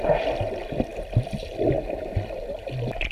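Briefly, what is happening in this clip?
Muffled underwater sound through a submerged camera: gurgling water and bubbles.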